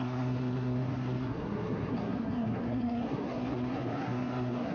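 Race pickup truck engines running at speed as two trucks lap the track, a steady engine drone that dips and rises slightly in pitch.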